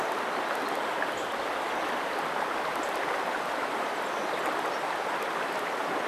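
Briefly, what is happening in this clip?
Shallow, clear river flowing over pebbles and rocks: a steady, even rush of running water.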